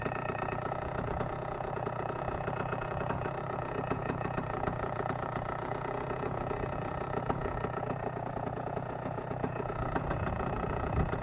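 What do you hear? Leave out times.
Paramotor engine idling steadily.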